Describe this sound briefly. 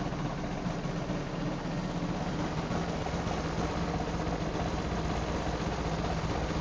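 Shindaiwa four-stroke blower engine, converted to power an RC airplane, running loudly at a steady speed while turning its 25-inch propeller.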